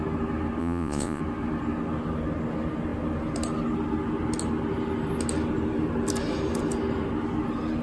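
Scattered single clicks, about seven spread over several seconds with two in quick succession near the end, as a laptop is worked through web pages. Under them runs a steady low hum.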